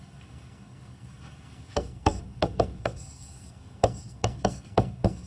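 A stylus tapping and knocking on a tablet screen while handwriting: about ten sharp taps in two quick groups, over a low steady hum.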